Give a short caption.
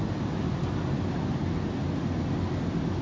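Steady low rumble of a twin-engine widebody jet airliner's engines as it rolls down the runway.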